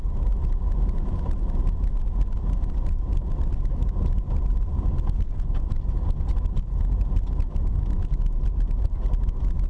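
Car driving on an unpaved dirt road, heard from inside the cabin: a steady low rumble of engine and tyres, with frequent small ticks and rattles from the rough surface.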